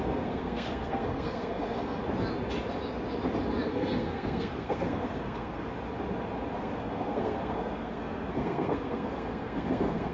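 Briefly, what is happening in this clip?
Onboard running sound of a JR East 209 series 2100-subseries electric train: a steady rumble of wheels on rail with scattered clicks over rail joints.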